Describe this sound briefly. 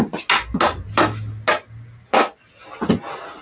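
Hockey stick knocking down a thrown ball and tapping it on the floor: a series of sharp taps in short, irregular clusters of two to six.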